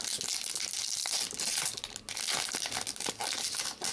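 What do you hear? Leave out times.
Foil wrapper of an Upper Deck Victory hockey card pack crinkling and tearing as the pack is opened.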